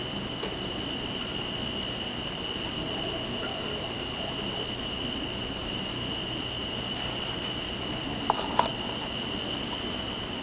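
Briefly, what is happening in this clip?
Steady chorus of night insects such as crickets: a continuous high-pitched trill that does not let up.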